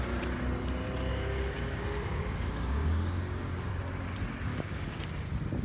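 A motor vehicle engine rumbling nearby, swelling about three seconds in and dropping off near the end, with a few light knocks from the phone being handled.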